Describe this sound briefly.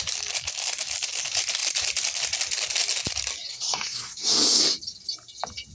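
A plastic spice packet crinkling and rustling as masala is shaken out of it.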